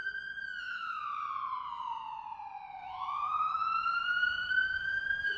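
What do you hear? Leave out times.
Emergency vehicle siren in a slow wail.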